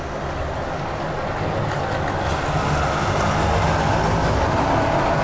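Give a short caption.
Road traffic: a motor vehicle going by.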